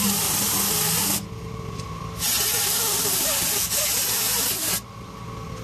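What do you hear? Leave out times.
Pneumatic die grinder with a small abrasive disc, hissing as it runs and grinding around holes in a steel dash panel.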